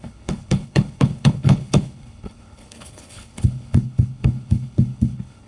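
African grey parrot rapping its beak against a plastic rubbish bin: two quick runs of hollow knocks, about four a second and seven or eight in each run, the second starting a little past the middle.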